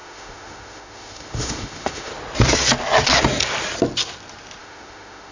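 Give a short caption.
Hands rummaging in a cardboard box.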